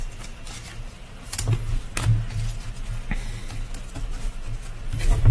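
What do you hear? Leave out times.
A stack of hockey trading cards being handled by hand: cards flicking and sliding against each other, with scattered light ticks and soft taps as the stack is squared on the table.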